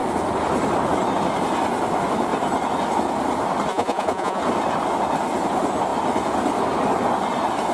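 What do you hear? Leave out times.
WAP7 electric locomotive's horn.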